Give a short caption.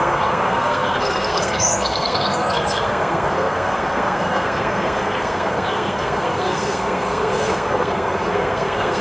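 Distant Boeing 767-300 jet engines making a steady broad hum as the airliner rolls on the runway.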